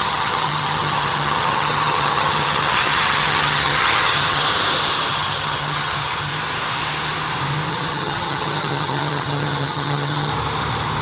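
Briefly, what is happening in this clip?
Aerial ladder fire truck driving on a wet road.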